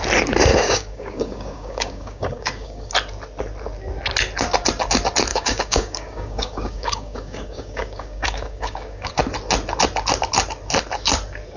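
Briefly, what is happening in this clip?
Close-miked chewing of a mouthful of mutton and spiced rice.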